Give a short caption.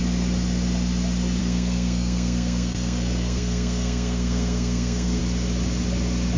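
Aquarium air pump running with a steady electrical hum, driving the sponge filters, with a faint hiss of air over it.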